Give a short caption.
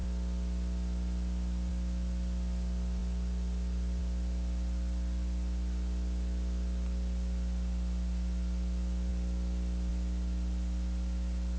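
Steady electrical mains hum with a ladder of overtones over a layer of static hiss, and nothing else: the bare noise of an analog video recording under a silent film.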